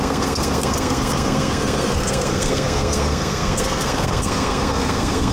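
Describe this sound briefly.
Miniature bulldozer's engine running steadily under a continuous clanking rattle of its tracks and the stone it is working.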